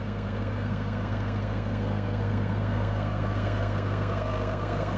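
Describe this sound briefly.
Iseki T625H 4WD tractor's diesel engine running steadily as the tractor is driven.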